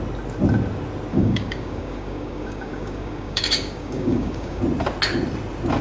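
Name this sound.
spatula stirring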